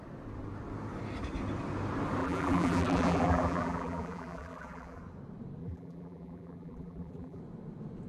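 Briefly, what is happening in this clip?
A MINI Cooper five-door hatchback drives past.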